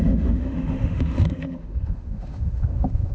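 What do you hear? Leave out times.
Canoe being paddled across open water, with scattered knocks of paddle and hull.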